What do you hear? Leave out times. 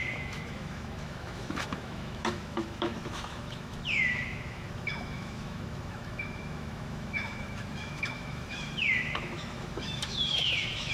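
Repeated short, high animal calls, each sweeping quickly down in pitch and ending on a brief held note.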